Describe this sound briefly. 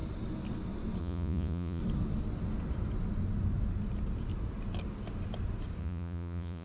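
Knife scraping the scales off a fish on a wet rock: a few short, sharp scrapes and ticks over a steady low rumble.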